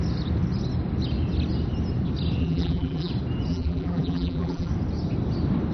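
Birds chirping and giving short whistled notes over a steady low background hum of outdoor ambience.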